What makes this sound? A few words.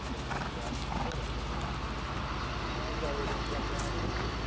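horse hooves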